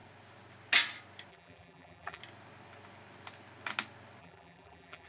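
Sharp clicks and knocks of a ballast, its mounting screw and wires being handled against the sheet-metal channel of a fluorescent light fixture: one loud knock about a second in, then several lighter clicks.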